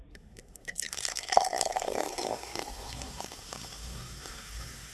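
Beer poured into a glass, the splashing pour starting about a second in and giving way to a fizzing, crackling hiss as the foam settles.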